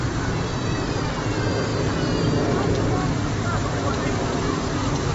Tempelhofer Feld, Berlin, Deutschland - wind, field ambience
place revisited while quite some activity of people is audible
(Sony PCM D50, DPA4060)
8 November 2014, 17:05